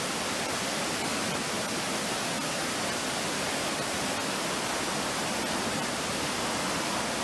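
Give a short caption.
Steady rushing of a swollen river pouring over a low stepped weir.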